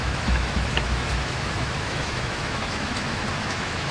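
Steady rushing hiss like rain, with a few low thumps in the first second and a half.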